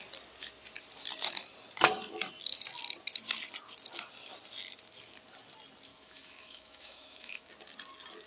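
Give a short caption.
Rolled newspaper tubes and a woven paper petal rustling and crinkling in the hands as they are worked.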